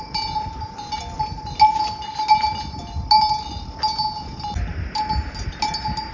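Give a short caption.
Livestock bells clinking over and over with a ringing tone.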